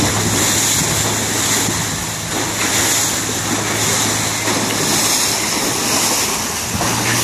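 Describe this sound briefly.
Propeller of a Liberty ship turning at the surface beside the rudder, churning and splashing the water in repeated surges, with wind buffeting the microphone. A low steady hum runs underneath and fades out after about two-thirds of the time.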